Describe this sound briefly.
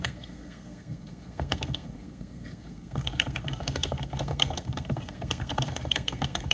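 Continuous typing on a Happy Hacking Keyboard Professional 2, a Topre electrostatic capacitive (contactless) keyboard, with its switches lubricated with Krytox 105 oil.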